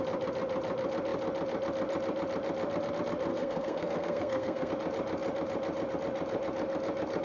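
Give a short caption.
Domestic electric sewing machine running steadily at speed, sewing a zigzag stitch along a fabric edge, with an even hum over a rapid stitching rhythm.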